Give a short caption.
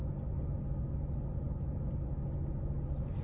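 Steady low hum of a car idling, heard inside the cabin.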